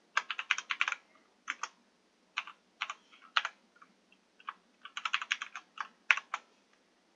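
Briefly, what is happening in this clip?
Typing on a computer keyboard: quick runs of keystrokes in bursts with short pauses between them.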